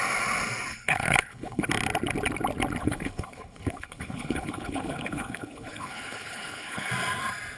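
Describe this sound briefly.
Scuba diver breathing underwater through a regulator.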